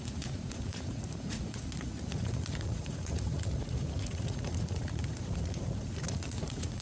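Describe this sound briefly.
Fire crackling: scattered sharp pops and snaps over a steady low rumble.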